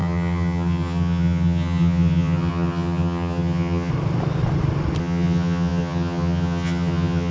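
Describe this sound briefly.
A steady low engine hum, swelling and easing a little, with a few faint short high chirps and small clicks over it.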